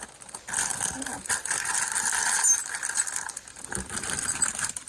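Small metal brake hardware parts clinking and rattling together as they are handled and picked out of a drum brake parts kit, with one sharp metallic clink that rings briefly about two and a half seconds in.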